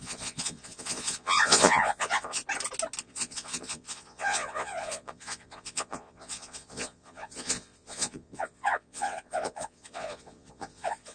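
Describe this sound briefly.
Hand tools clicking, clanking and knocking on a car's suspension as coilovers are fitted, irregular throughout.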